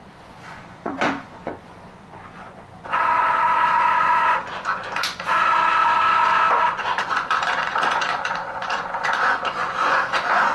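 Cricut Joy cutting machine's motors whirring as it cuts a card with its fine point blade. After a couple of soft clicks, a steady whine starts about two and a half seconds in, then turns choppier with many quick clicks as the carriage and mat shuttle back and forth.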